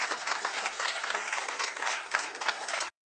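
Applause from a small gathering, many hands clapping together, cutting off suddenly near the end.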